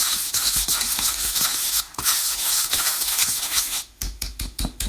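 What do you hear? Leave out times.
Wire whisk stirring dry flour and spices in a mixing bowl, a fast, continuous scratchy swishing.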